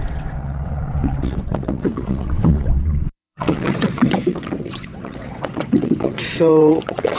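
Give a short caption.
Gear being handled on a plastic fishing kayak at anchor: scattered knocks and clicks over a steady low hum.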